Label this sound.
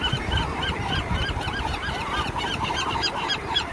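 gull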